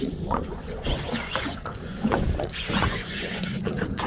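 Steady low rumble with scattered knocks and rattles aboard a small fishing boat.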